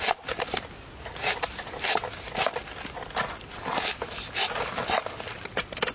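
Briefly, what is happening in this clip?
A kitchen knife chopping on a wooden cutting board, slicing lemongrass and a knobby root.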